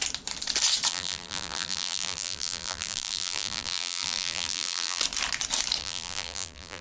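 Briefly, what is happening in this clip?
Foil trading-card pack wrapper being torn open and crinkled. Scattered light taps come first.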